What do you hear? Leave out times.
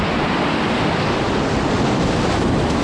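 Whitewater rapids rushing and splashing around a kayak, close to the water, with wind buffeting the microphone.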